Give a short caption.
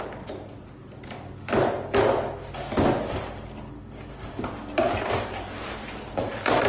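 Knife cutting through packing tape and cardboard along the seams of a large cardboard shipping box, in a series of short scraping strokes.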